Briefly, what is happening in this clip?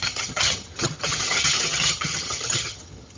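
A snake-catching pole, kicked over, clattering and sliding down through leaf litter.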